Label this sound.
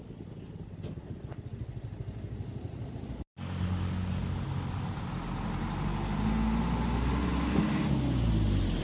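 road traffic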